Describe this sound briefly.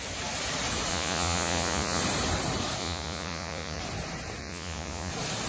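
Sea waves breaking and washing up a pebble shore, the surf swelling and easing in loudness.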